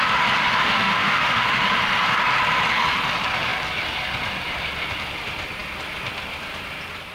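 Model railway wagons rolling past on the track, a steady rumble and wheel clatter that fades away from about three seconds in as the train runs off round the curve. A small click near the end.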